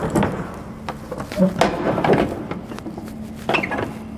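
Metal clanks and clicks of a semi-trailer's rear swing-door lock handles and lock rods being worked by hand: several separate sharp knocks with a brief ring, the loudest at the very end.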